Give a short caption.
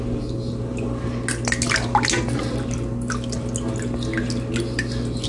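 Light splashing and dripping as a hand lifts and swishes freshly cooked rice noodles in a pot of cold water.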